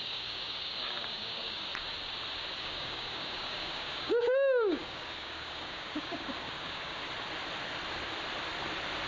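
Creek water running steadily over rocks in a small cascade, a constant rush. About halfway through, one short loud hoot rises and falls in pitch.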